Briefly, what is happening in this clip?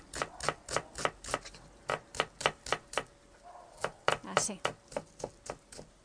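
Chef's knife mincing an onion on a thick wooden butcher-block board.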